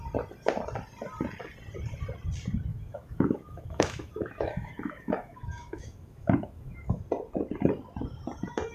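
Fireworks exploding: an irregular run of pops and bangs, several a second, over a low rumble.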